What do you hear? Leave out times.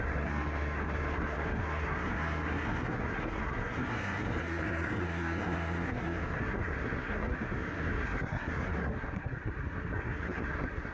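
Renault Mégane RS 250 Cup's 2.0-litre turbocharged four-cylinder engine running at track speed, its note rising and falling with the revs, under heavy wind buffeting on the microphone.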